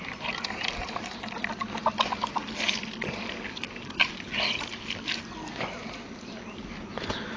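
Hands squeezing and kneading soaked oats in a plastic bowl of water, making irregular wet squishes, drips and small splashes as the starch is worked out into a milky oat wash.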